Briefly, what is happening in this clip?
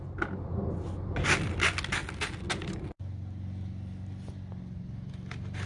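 Handfuls of clay pebbles scooped out of a bucket and dropped into a plastic strawberry tower pot: rattling, scraping bursts with many sharp clicks of pebbles against each other and the plastic.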